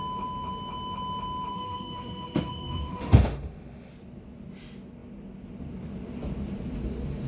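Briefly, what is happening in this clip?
Hamburg U-Bahn DT5 train's door-closing warning: two short beeps.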